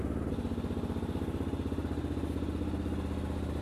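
Kawasaki KLR 650's single-cylinder engine running at idle with an even, rapid pulse as the bike moves off.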